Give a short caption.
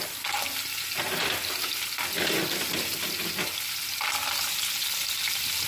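Mussels and clams sizzling in hot olive oil in an aluminium pan.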